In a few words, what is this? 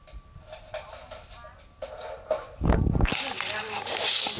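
voice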